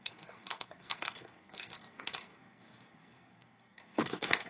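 Padded paper mailing envelope being handled and its contents pulled out, the paper crinkling and rustling in short irregular spells, quieter in the middle and loudest near the end.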